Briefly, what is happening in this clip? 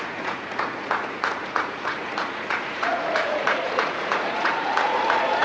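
Audience applauding.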